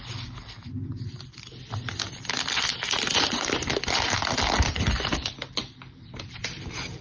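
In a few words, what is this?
card pack wrapper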